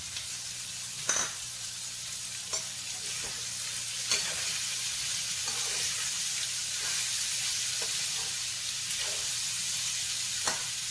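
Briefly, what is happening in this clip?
Potato cubes and chickpeas sizzling in oil in a kadai while a metal ladle stirs them, with the ladle clicking against the pan a few times.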